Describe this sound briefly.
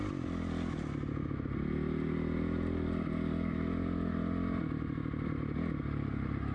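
2006 Honda CRF450R's single-cylinder four-stroke engine being ridden hard, revving up and falling off again and again as the throttle opens and closes through the gears.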